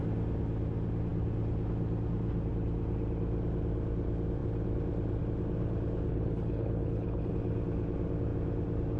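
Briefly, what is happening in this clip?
Boat engine running with a steady low hum.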